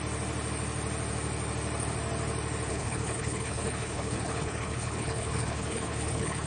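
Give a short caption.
Heavy machinery running steadily: the engine and hydraulic pump of the car-baling setup.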